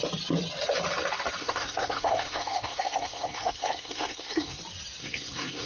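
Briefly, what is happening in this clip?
Water running steadily, a hiss with light splashing.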